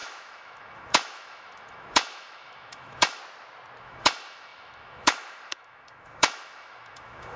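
CZ Model 45 .25 ACP pocket pistol firing seven shots at a slow, even pace, about one shot a second, each sharp crack followed by a short echo that trails off.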